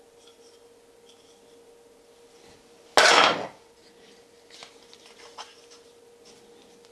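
A wooden strip is set down on a workbench with one sharp clatter about three seconds in. Quieter knocks come from the wood and tools being handled, over a faint steady hum.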